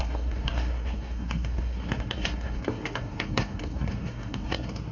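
Hands pressing and smoothing a glued paper cut-out onto a journal page, giving irregular light clicks, taps and rustles of paper.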